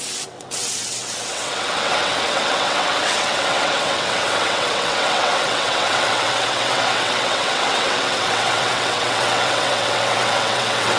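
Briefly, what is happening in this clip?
Spray gun applying polyurea spray-in liner, hissing in uneven surges as it coats the boat's interior.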